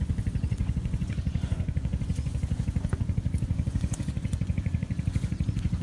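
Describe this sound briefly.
Steady low rumble of an idling engine, with faint scattered clicks and crackles over it.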